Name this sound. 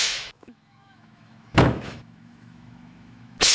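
blow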